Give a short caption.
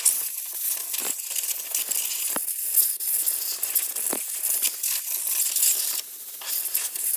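Compressed-air blow gun hissing as it blows dust and debris out of the engine bay around the belt tensioner mount.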